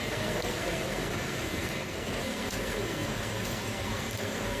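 Steady machine-like hum with a few faint sharp clicks of large metal shears snipping the rubber edge of a truck inner-tube patch.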